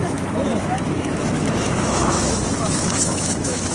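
Several people talking at once in the background of an outdoor group, over a steady low rumble and noise.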